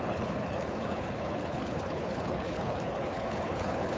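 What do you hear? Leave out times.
Steady rumble and hum of a large container ship under way, her engine and propeller running at a constant pace as she passes close by, with no change in level.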